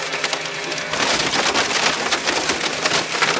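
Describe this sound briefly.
Twin-shaft crushing blades of an EPS hot melting machine shredding expanded polystyrene foam: a dense crackling over the steady hum of the machine.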